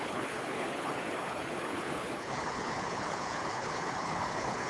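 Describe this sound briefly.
Steady rushing of fast-running water, such as a snowmelt stream or waterfall.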